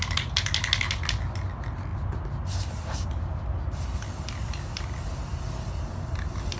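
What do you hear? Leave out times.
Aerosol spray can of Rust-Oleum mirror effect paint: first the mixing ball rattles quickly inside the can.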